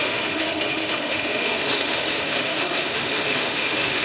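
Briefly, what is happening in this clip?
Bandsaw running steadily while it cuts curves in a timber board.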